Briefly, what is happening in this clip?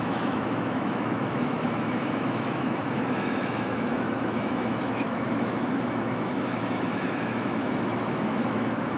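Steady distant traffic hum outdoors, an even background noise that holds level with no distinct events.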